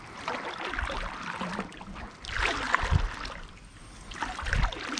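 Canoe paddle strokes: water swishing and dripping off the paddle blade, three strokes about two seconds apart, each with a dull low thud.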